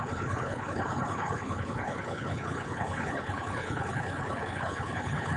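River ferry's engine running steadily while the boat is under way.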